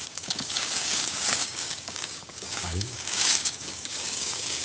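Machete scraping and digging into soil and dry bamboo leaf litter at the base of a bamboo shoot, with the crackling rustle of dead bamboo leaves being pushed aside in uneven bursts.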